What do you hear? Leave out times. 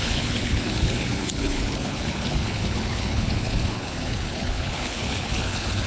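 Wind buffeting the microphone.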